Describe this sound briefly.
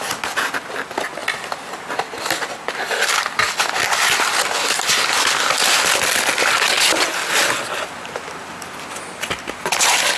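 Cardboard mailing box being opened and its packaging handled: rustling, scraping and crackling of cardboard with sharp clicks and knocks.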